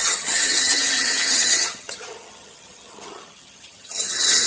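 A long airy hiss of about two seconds as air is drawn through the Wismec Reux RTA vape tank's wide-open airflow, then, after a short quiet pause, another rush of air of about a second and a half.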